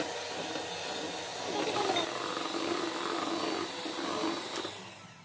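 Electric hand mixer whirring as its beaters whip egg batter in a plastic bowl, then switched off about four and a half seconds in, the motor winding down.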